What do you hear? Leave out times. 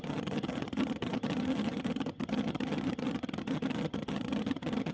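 Aerial fireworks shells bursting in a dense, near-continuous barrage of loud bangs and crackles.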